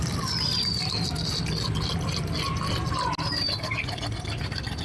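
Water poured from a plastic bottle into a stainless-steel mixer-grinder jar over crushed ice and mint leaves: a steady splashing trickle as the jar fills.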